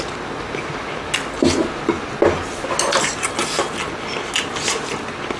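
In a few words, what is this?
cutlery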